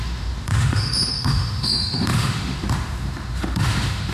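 Basketball dribbled hard on a hardwood gym floor, a few irregular bounces with a hall echo, and two short high sneaker squeaks about a second in and just before two seconds in.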